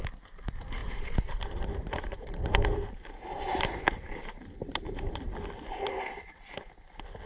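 Muffled underwater handling noise: many irregular clicks and knocks against the camera's waterproof housing over a low rumble of moving water.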